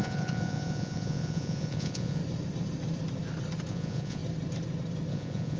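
Cammed LT1 5.7-litre V8 idling with an uneven, slightly fluttering beat from a misfire whose cause the owner has not found.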